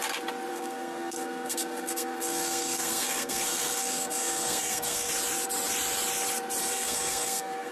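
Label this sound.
spray can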